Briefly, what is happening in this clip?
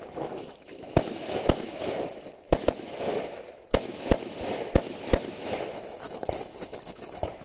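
Gunshots fired in quick strings during a timed 3-gun competition stage.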